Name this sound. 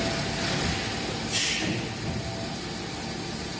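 thermoforming machine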